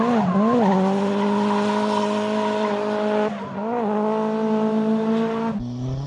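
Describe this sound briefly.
Turbocharged Nissan SR20DET 2.0-litre four-cylinder engines revving hard up and down in drifting cars, with tyres screeching in bursts.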